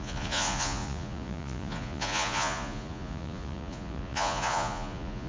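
A small child's sneaker being handled and pulled at as he works it onto his foot: three short scratchy noises, about two seconds apart.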